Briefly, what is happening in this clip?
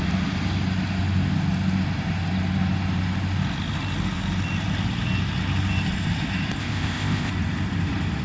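Kubota M6040SU tractor's diesel engine running steadily under load while it hauls a trailer of rice sacks through mud.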